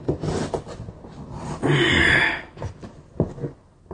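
Hands wrestling with a cardboard package: scattered knocks and handling noise, the sharpest about three and a half seconds in, with a strained, breathy exhale about two seconds in as the box proves hard to open.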